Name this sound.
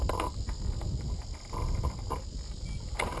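wind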